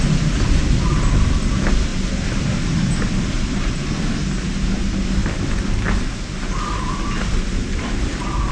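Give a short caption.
Outdoor ambience under a steady low rumble.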